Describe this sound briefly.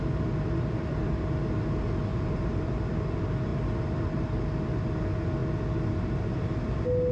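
Steady roar inside an Airbus A220 cabin in flight: airflow and its Pratt & Whitney PW1500G geared turbofan engines, with a steady droning tone underneath.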